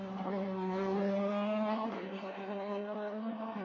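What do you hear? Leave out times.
Race car engine accelerating hard.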